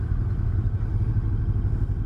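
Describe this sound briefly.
Macbor Montana XR5's parallel-twin engine running at low revs as the motorcycle rolls slowly, a steady low rumble.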